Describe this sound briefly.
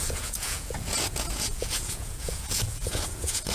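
Microfiber rag wiping around the drain-plug hole on the underside of a manual transmission case: faint, irregular rubbing and scuffing with scattered small clicks.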